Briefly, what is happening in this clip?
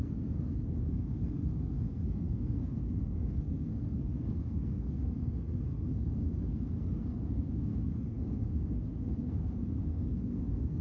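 Airliner cabin during the takeoff roll.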